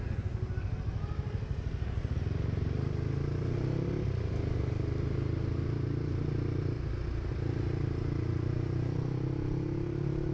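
Motorcycle engine running steadily while riding, over a constant rush of wind and road noise; the engine note rises gradually over the last few seconds as the bike speeds up.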